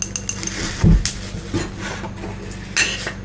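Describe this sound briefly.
A set of breakable coasters clinking against one another as they are shaken.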